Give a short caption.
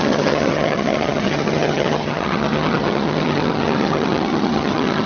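Steam locomotive hauling a special train past at speed: steady running noise of the engine working.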